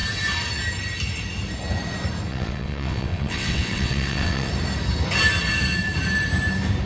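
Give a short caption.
Loaded ethanol tank cars of a freight train rolling past on the rails, a steady low rumble of wheels on track.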